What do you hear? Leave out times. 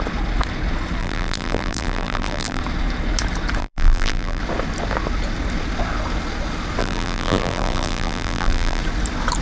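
Close-miked biting and chewing of wax bottle candy: scattered small clicks and crackles as the soft wax is bitten and worked, over a steady low hum.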